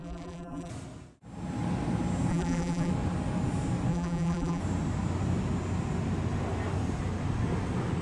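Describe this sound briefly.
NJ Transit bi-level commuter train rolling past, a steady rumble of wheels on rail with a low hum.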